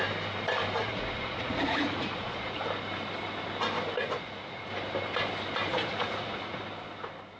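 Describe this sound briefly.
Kitchen work.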